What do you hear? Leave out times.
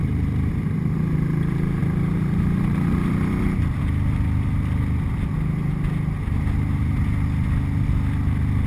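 Cruiser motorcycle engine running at road speed, heard from on the bike over a steady rush of wind.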